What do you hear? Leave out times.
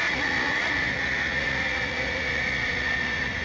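BMW S1000XR's inline-four engine under way, its revs climbing and falling repeatedly as the bike speeds up and slows through the bends.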